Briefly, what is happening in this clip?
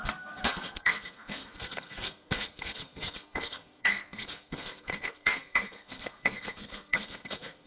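Stone pestle pounding shallots, garlic, red chillies and salt in a stone mortar (ulekan and cobek).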